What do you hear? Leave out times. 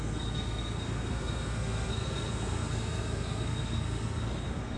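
Mercedes-Benz Actros MP5 truck heard from the cab while crawling slowly, with the engine and road noise running low and a faint high-pitched squeak that keeps coming and going. The driver takes the squeak for a brake pad lightly rubbing the disc at low speed. It stops when he touches the brake lightly and is gone at higher speed.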